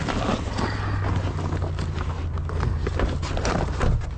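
Footsteps on a hard surface at a walking pace over a steady low hum, with a louder knock near the end.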